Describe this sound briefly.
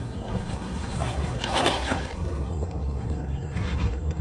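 Water splashing as a small bass is reeled to the bank and pulled from the water, in short bursts.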